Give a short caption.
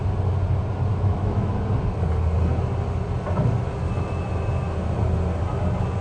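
Hydraulic excavator's diesel engine running steadily under load as the boom swings and lifts, with a few faint knocks.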